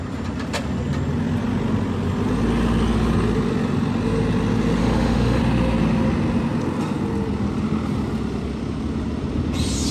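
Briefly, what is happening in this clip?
An engine running steadily, its pitch slowly rising and falling.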